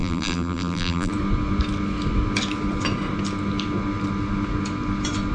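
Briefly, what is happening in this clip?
Metal spoons clicking and scraping against ceramic rice bowls during eating, in scattered short ticks over a steady background hum.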